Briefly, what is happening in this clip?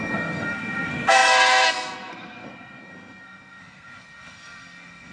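Railway level-crossing bell ringing steadily as a TasRail freight train, led by two TR-class diesel locomotives, approaches and crosses.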